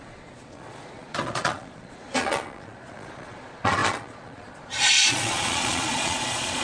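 A few hollow knocks as cookware is handled, then a sudden rush of hissing steam from a dumpling steamer that settles into a steady hiss.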